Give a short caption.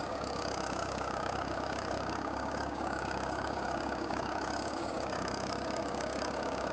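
International Harvester TD-40 crawler's four-cylinder diesel engine running steadily under load while pulling a plow, with a constant clatter of machinery mixed in.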